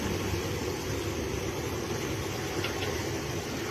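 Steady rushing pour of fresh rubber latex from a bucket into a container, over a low, even hum.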